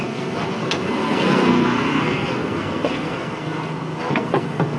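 Street background noise with a motor vehicle passing, its low hum swelling and fading in the first half, and a few sharp clicks: one about a second in and two close together near the end.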